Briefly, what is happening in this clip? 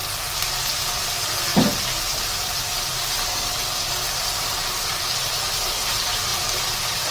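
Spice paste and hilsa steaks frying in oil in a wok, a steady sizzle.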